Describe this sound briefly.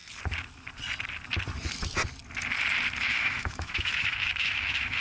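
Metal climbing gear on a trad rack clinking and jangling as the climber moves up a granite crack, with scuffs and dull knocks against the rock.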